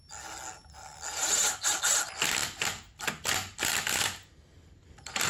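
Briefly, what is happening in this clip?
Hand ratchet clicking in quick back-and-forth strokes, running in the stator's socket-head screws.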